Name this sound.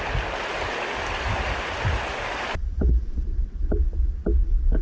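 river water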